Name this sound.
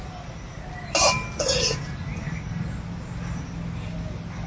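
spoon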